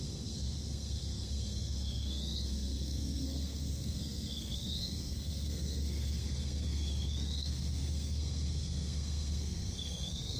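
Outdoor ambience: a bird repeats a short rising call about every two and a half seconds, five times, over a steady high hiss. A low steady rumble underneath stops about a second before the end.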